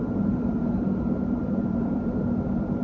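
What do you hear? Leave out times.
A steady machine hum with a faint constant high tone running over it, unchanging throughout.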